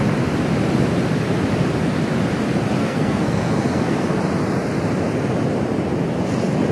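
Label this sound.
ocean waves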